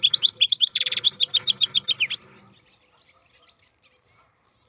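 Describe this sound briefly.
European goldfinch singing.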